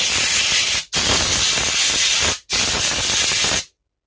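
Spray hissing in three long bursts of about a second each, with short breaks between, as grime is sprayed off a dismantled Stihl MS170 chainsaw; it stops shortly before the end.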